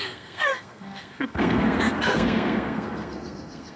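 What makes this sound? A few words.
shotgun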